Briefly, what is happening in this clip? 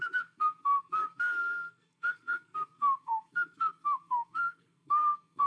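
A man whistling through pursed lips, freshly licked to help the sound: a quick run of short, breathy notes stepping up and down in pitch, ending on a longer held note that sinks slightly.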